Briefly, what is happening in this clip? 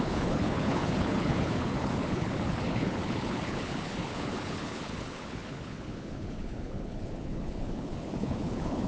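Steady rush of wind and water as a small sailboat sails fast through choppy sea, with wind blowing on the microphone.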